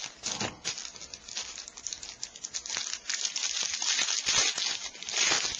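A trading-card pack wrapper crinkling and crackling as it is torn open by hand, in quick irregular bursts that are loudest about four and a half and five and a half seconds in.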